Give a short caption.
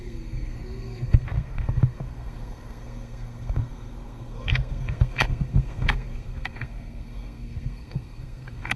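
Wind noise from a pole-mounted action camera carried aloft under a parasail.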